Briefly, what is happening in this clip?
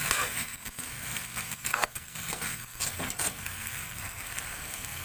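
String beans and shrimp sizzling in hot oil in a wok while a metal spatula stirs and scrapes them, sautéing.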